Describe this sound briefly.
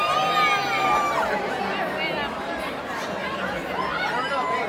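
Party crowd in a hall chattering over one another.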